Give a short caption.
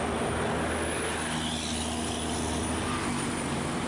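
Heavy traffic on an uphill road: an intercity bus and trucks with their diesel engines working under load, the engine pitch shifting up and down in steps, mixed with the noise of cars passing.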